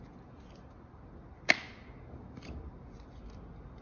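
A single sharp plastic click from the handheld Xiaomi Mi Vacuum Cleaner Mini being handled, with its motor off, followed by a few faint ticks.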